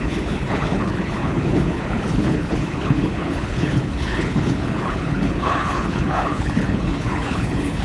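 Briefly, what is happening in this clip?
Empty flat wagons of a freight train rolling past at speed, a steady rolling noise of steel wheels on rail with irregular clattering knocks.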